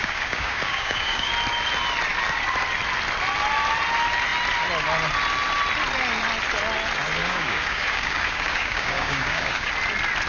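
Studio audience applauding steadily, with voices talking over the applause in the second half.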